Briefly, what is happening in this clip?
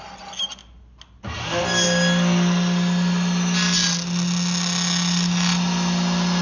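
Let-R-Edge channel letter forming machine at work on chrome coil strip.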